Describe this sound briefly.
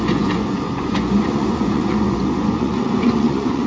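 JCB backhoe loader's diesel engine running under load as the machine works, its level rising and falling, with a few sharp knocks.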